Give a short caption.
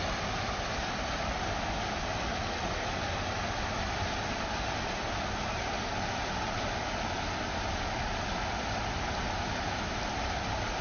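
Many fountain water jets splashing down into the basin: a steady rushing of water.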